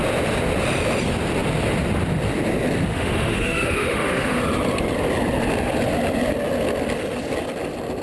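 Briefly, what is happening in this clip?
Street luge wheels rolling fast over cracked asphalt, a loud steady rumble heard from the rider's helmet.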